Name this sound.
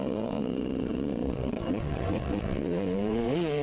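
dirt bike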